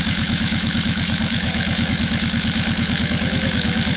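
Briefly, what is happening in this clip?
ATV engine running at a low, steady pace.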